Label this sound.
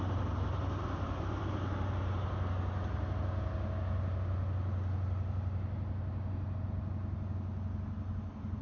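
diesel train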